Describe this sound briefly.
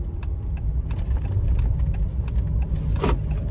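Car engine and road noise inside the cabin while driving.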